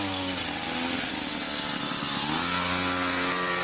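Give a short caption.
Small 50cc two-stroke mini moto engine catching after a few sputtering pops.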